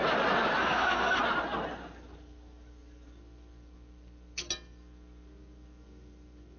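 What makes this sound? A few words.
audience laughter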